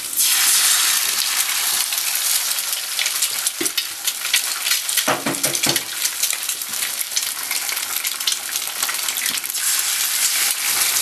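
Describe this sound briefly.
Small red sausages sizzling in oil in a frying pan and being turned with chopsticks.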